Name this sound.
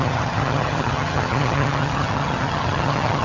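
diesel engine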